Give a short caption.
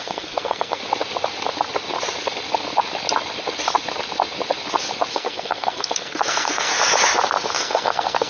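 Fish steaming on a plate inside a large metal pot.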